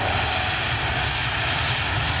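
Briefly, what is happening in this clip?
Airliner engine noise, steady throughout.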